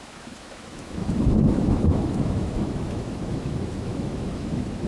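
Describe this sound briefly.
Thunder.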